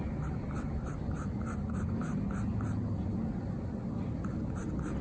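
Wooden drawing stick dipped in ink scratching across paper in quick hatching strokes, about four a second. The strokes pause around three seconds in and start again near the end.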